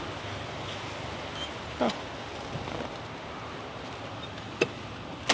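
Steady low background hum, broken by a few short clicks and knocks as a door's lever handle and latch are worked and the door is opened and passed through.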